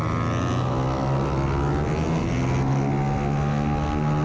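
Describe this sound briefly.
Pit bike engines at racing revs. The pitch climbs as the bike accelerates through the gears and drops back for the corners, over and over.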